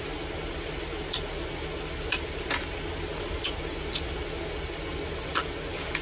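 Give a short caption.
A person eating close to the microphone: scattered sharp mouth clicks over a steady low hum.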